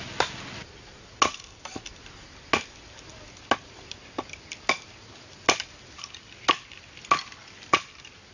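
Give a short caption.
Repeated chopping strokes, a blade biting into wood.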